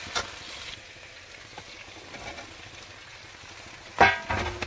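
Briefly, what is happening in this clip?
Long steel spatula scraping and clinking against a metal kadai as fried potato cubes are stirred in sizzling oil. After a short break, the spatula clinks irregularly against the pan as soybean chunks in watery gravy are stirred.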